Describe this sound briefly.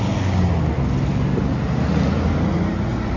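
Heavy truck diesel engines running and pulling away in slow traffic.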